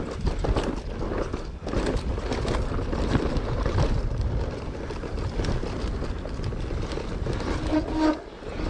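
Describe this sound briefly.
Mountain bike descending loose, rocky singletrack at speed: a steady rumble of tyres on dirt with the bike rattling over rocks.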